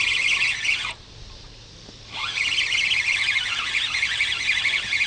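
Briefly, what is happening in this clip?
Spinning reel on a feeder rod being cranked under load while a fish is played, a high whirring. It comes in two short spurts.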